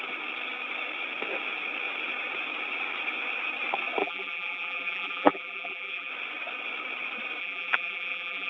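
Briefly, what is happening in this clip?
Open air-to-ground radio channel: a steady, band-limited static hiss with a faint hum under it. It is broken by a few sharp clicks and short crackling bursts.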